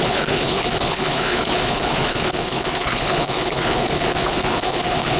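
Cat eating from a bowl: scattered small clicks of chewing and lapping over a steady hiss and faint hum.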